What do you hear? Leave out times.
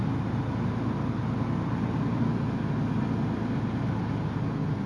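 Heavy-haul truck's diesel engine running steadily under the rig as it moves slowly, a constant low hum with no change in pitch.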